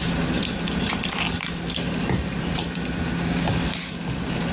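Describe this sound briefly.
A steady low machine hum.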